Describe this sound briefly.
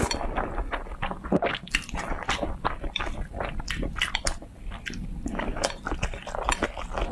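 A person slurping and chewing instant noodles.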